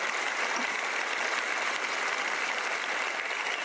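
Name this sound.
applause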